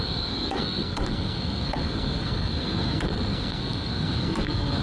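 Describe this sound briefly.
Chopping on a wooden cutting board: about ten sharp knocks at uneven intervals. Insects chirr steadily and high underneath.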